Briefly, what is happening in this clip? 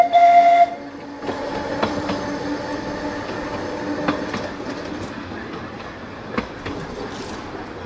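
Seaton Tramway electric tram running along the track, its motor whine slowly rising in pitch, with wheels clicking over the rail joints.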